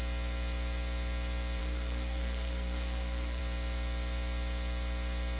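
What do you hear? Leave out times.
Steady low electrical hum with a buzz of many overtones and a faint hiss, unchanging throughout.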